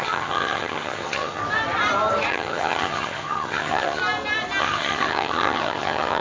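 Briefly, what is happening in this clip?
Several people talking at once in a busy open-air market: overlapping voices of vendors and shoppers in steady chatter.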